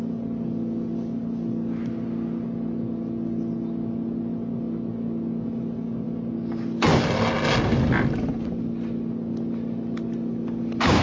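A car engine idling steadily, with two loud kicks slamming into the metal body of a red Ferrari 250 GT California. The first comes about six and a half seconds in and rings on for a moment; the second comes near the end.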